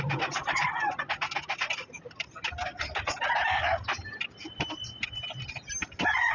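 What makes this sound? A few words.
rooster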